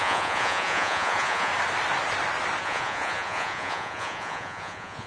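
Audience applauding, the clapping fading away over the last few seconds.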